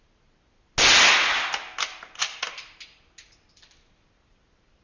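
A single .22LR shot from a Remington 512 Sportmaster rifle about half a second in, with a short echo, followed by several faint clicks. Another shot begins right at the end.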